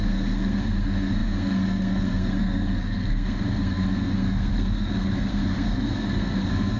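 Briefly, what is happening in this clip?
Aeronca floatplane's piston engine and propeller running steadily in flight, a continuous drone heard from outside the cabin.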